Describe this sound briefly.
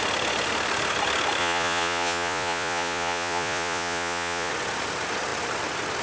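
Tractor diesel engines running while ploughing. First a vintage tractor pulls a mounted plough.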